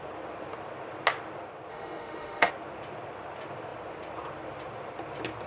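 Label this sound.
paint jar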